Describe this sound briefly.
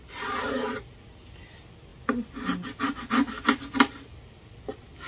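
Painter's tape being burnished down with a hand tool along the edge and into the corner of a wooden drawer: scratchy rubbing strokes in several spells.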